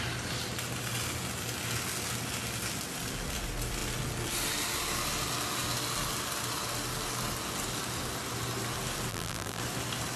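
Steady hum and hiss of a commercial kitchen's gas range, with a spatula scraping sauce from a frying pan; the hiss grows a little brighter about halfway through.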